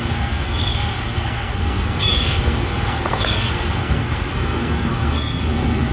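A small bird chirping: short high chirps, repeated every second or two, over a steady low rumble. A few faint plastic clicks in the middle.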